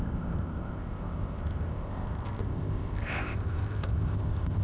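Wind buffeting the microphone as a steady low rumble, with a short rushing noise about three seconds in.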